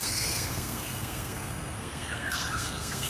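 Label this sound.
garden hose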